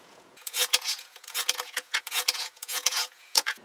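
Excess cotton batting being trimmed from the edges of a quilted fabric block: a quick, irregular series of short cutting strokes starting about half a second in.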